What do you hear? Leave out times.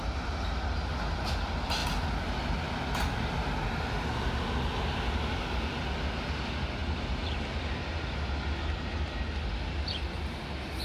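FlixTrain passenger train, hauled by an electric locomotive, rolling past: a steady heavy rumble with scattered clicks of the wheels over the rails, gradually getting quieter.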